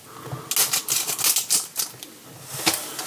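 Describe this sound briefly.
Plastic shrink-wrap being torn and peeled off a DVD case, crinkling and crackling in two long stretches with quieter handling between.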